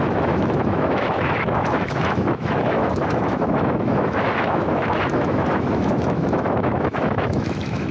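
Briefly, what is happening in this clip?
Wind rushing over a helmet-mounted action camera's microphone as a mountain bike descends a dry, stony dirt trail at speed, with constant tyre roar and rattling knocks from the bike over the rough ground.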